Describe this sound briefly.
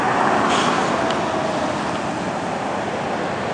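Fire engine siren sounding over the rumble of the truck and traffic.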